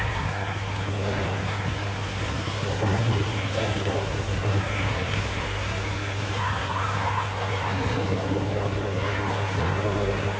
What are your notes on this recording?
Sunday, voices in the backyard, wind.